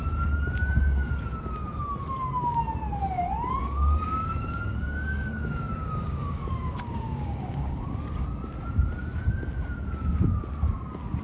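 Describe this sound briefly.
A siren wailing.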